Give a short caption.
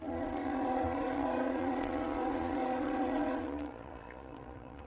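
Approaching locomotive's multi-chime air horn.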